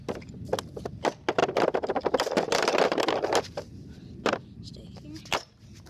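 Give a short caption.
Rubber hockey pucks dropped onto a plastic shooting pad and knocking against one another: a dense flurry of clacks.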